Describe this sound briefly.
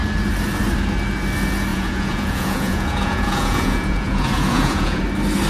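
Packaging machinery running. First comes a shrink-wrap heat tunnel's steady rushing noise.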